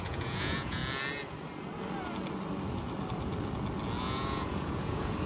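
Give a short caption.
Several motorcycle engines, dirt bikes and a scooter, running and revving up and down as they ride together.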